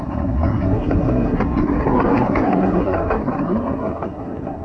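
Leonard's subway car rolling along its track, wheels clicking over the rail joints. The sound grows louder toward the middle and fades near the end.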